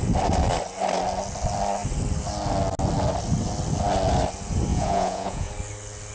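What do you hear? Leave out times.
Electric string trimmer whining as its line cuts into dirt and weeds, the motor pitch dipping and surging again and again as the line strikes the ground.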